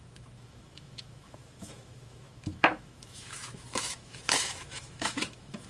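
Paper sticker sheets being picked up and shuffled on a desk: a few faint ticks at first, then, from about two and a half seconds in, a string of sharp taps and short paper rustles.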